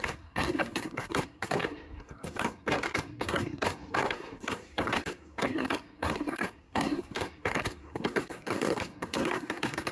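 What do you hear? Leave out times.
Skateboard clattering on asphalt during repeated kickflip attempts.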